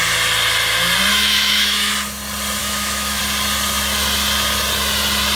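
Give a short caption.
Spray-injection road patcher's engine and blower running steadily while the hose nozzle blasts emulsion-coated stone chips onto cracked asphalt.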